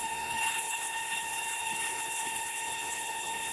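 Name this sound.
cordless power tool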